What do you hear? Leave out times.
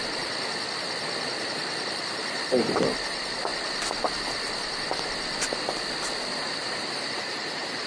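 Crickets chirping steadily in the night air.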